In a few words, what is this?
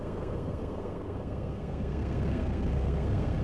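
rumble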